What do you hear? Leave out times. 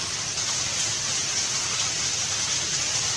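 Rain falling on wet pavement and puddles.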